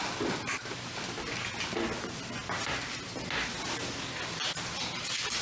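Corn husks crinkling and rustling in the hands as a filled husk parcel is folded and tied, heard as short, irregular crackles and light taps about a second apart.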